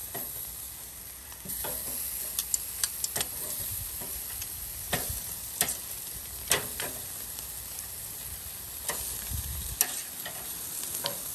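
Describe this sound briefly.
Meat sizzling on a wire grill over charcoal, a steady hiss broken by many sharp crackles as fat drips and burns on the hot coals.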